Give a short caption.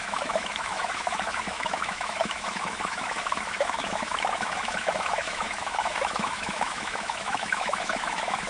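Water rushing and crackling past an underwater camera as it is lowered through the sea.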